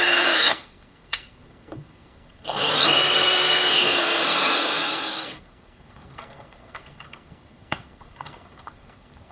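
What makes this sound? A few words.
drill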